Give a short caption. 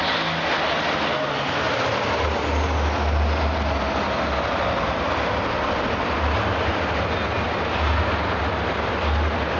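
Hot farm pulling tractor's turbocharged diesel engine running hard under load while pulling a sled.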